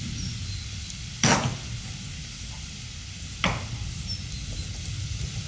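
Two sharp cracks about two seconds apart, the first the louder, over a steady low rumble.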